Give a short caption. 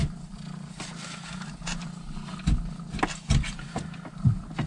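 Domestic tabby cat purring close to the microphone, a steady low buzz, with scattered soft knocks and clicks of hands working at the shifter.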